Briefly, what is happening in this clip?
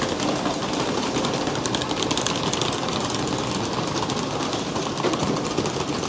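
Suitcase wheels clattering rapidly and evenly over the paving of a railway platform, over a steady rumble from the waiting passenger train and station.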